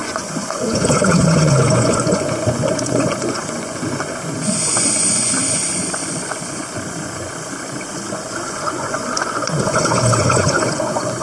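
A scuba diver breathing through a regulator underwater: two long bubbling exhalations alternate with two hissing inhalations, about one full breath every six or seven seconds.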